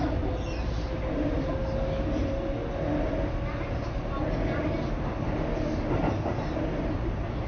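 Keikyu Main Line electric commuter train running between stations, heard from inside the car: continuous rumble of wheels on rail with a steady whine that fades out about four and a half seconds in.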